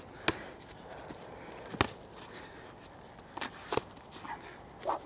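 Gloved punches landing, a few sharp slaps about a second or two apart, the loudest right at the start and about two seconds in, with feet shuffling on dry grass in between.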